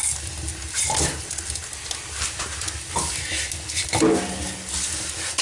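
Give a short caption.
Split firewood being loaded into a wood-fired sauna stove's steel firebox: irregular knocks and clunks of wood against metal, some with a short metallic ring, over a steady low rumble.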